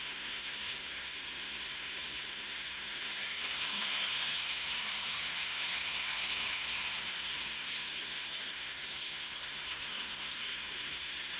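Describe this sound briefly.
Marinated chicken legs sizzling in hot butter in a frying pan.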